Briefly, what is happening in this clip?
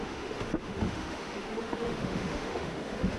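Water rushing through a shallow creek riffle around a kayak, with wind buffeting the microphone.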